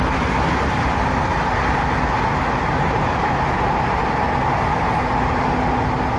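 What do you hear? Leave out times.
Toei 6500 series subway car running through a tunnel, heard from inside the car: a steady rumble and roar of the train in motion, with a faint on-and-off low hum.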